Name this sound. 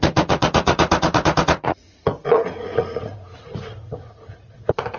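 cordless drill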